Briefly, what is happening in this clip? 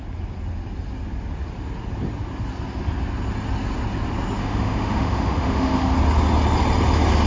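GWR diesel multiple units at a platform.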